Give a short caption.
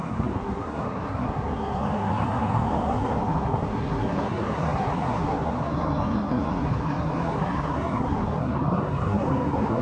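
Steady outdoor background rumble.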